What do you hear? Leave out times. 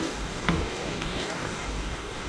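Wooden spatula stirring thick, creamy penne in a nonstick frying pan, a low wet scraping with a few light knocks against the pan.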